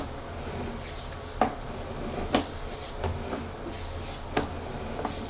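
Sewer inspection camera's push cable being fed down a drain pipe: several sharp knocks about a second apart over a steady low hum.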